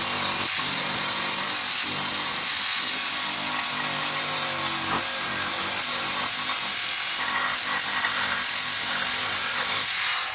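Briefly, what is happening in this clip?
Jigsaw fitted with a Collins Coping Foot cutting a cope in painted crown molding, running steadily as the blade saws through the wood.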